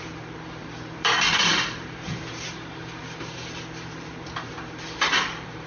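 Kitchen handling sounds: a loud clatter of several quick knocks about a second in, a lighter knock soon after, and two sharp knocks near the end, over the steady low hum of a microwave oven heating bacon.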